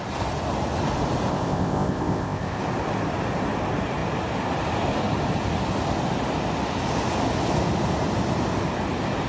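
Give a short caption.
Ocean surf breaking and washing up the beach, with wind on the microphone.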